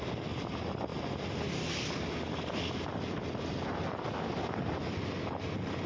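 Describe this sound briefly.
Wind rushing over the microphone over the steady noise of a moving vehicle.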